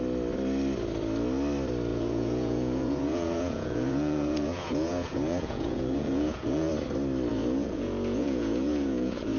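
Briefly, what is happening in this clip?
Off-road motorcycle engine revving up and dropping back again and again.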